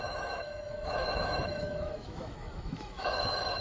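A ringing, bell-like sound of several steady tones, repeating in pulses of about a second with short gaps between.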